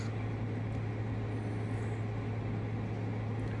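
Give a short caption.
Eating at the table: quiet chewing of mashed potatoes and a few light clicks of a metal fork against a plate.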